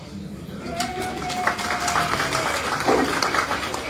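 Audience applauding, with voices mixed in. The clapping starts about a second in and dies away near the end.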